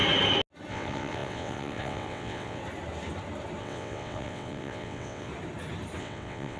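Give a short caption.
Street traffic heard from a moving auto-rickshaw, a steady rumble and road noise.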